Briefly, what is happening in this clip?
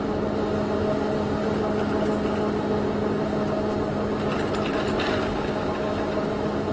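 Drive machinery of a Garaventa T-bar ski lift's bottom station running: a steady electric hum with a constant tone.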